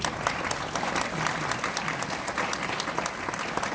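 Audience applauding, many hands clapping at once to welcome the next speaker to the podium.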